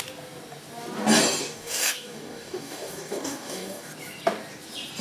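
Cloth rubbing a rusty motorcycle exhaust header pipe to scrub the rust off, in a few rubbing strokes, with a few light clicks.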